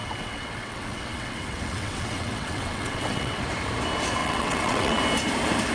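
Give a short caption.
Red diesel multiple unit approaching and passing close by: the diesel rumble grows louder as it nears, and a whine drops in pitch as it draws level.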